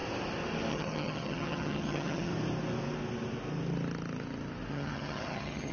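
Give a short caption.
Heavy diesel trucks approaching and passing close by, one of them hauling a crane.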